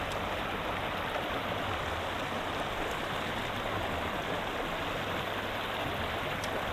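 Water of a small river flowing: a steady, even rushing with no change.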